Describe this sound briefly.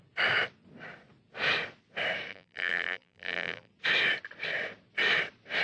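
A person's heavy, rapid panting.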